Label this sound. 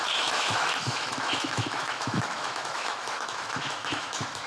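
applause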